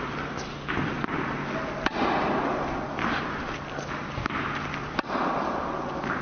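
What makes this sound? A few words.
tennis racket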